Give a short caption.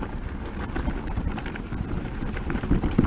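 Electric mountain bike rolling fast down a loose rocky gravel track: tyres crunching over stones, with scattered sharp clicks and rattles from the bike and the gravel.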